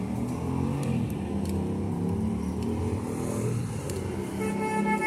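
Car engine running close by, with a car horn sounding once for about a second and a half near the end.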